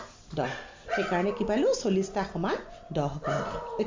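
A woman's voice speaking, broken into short phrases with rises and falls in pitch.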